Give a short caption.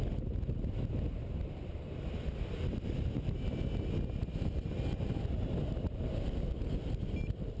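Wind buffeting the microphone of a paraglider pilot's body-mounted camera in flight.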